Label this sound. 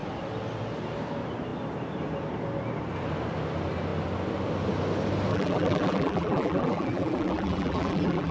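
vehicle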